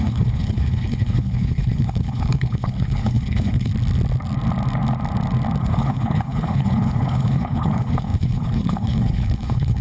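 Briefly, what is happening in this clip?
Loud, steady wind rumble on the microphone of an action camera riding at racing speed on a road bicycle, with the hiss of tyres on tarmac underneath.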